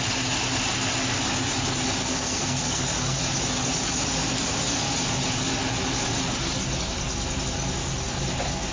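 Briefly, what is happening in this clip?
LS V8 swapped into an Oldsmobile Cutlass, idling steadily after a cold start from eight months' storage. The owner says it is running rich and still needs a tune.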